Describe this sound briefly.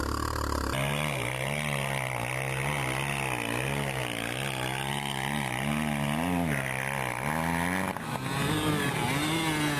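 Two-stroke 250 dirt bike engines revving hard and easing off again and again, the pitch rising and falling, as riders climb a steep dirt hill.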